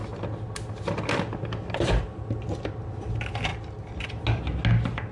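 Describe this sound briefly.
Irregular clicks, taps and short rustles of things being handled on a work table, the small plastic pot of soil-topped cactus among them.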